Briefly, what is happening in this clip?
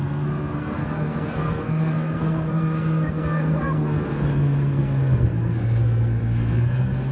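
A boat's motor running.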